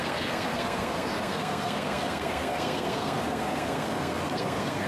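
Scattered bird chirps over a steady low rumble from a slowly approaching diesel locomotive.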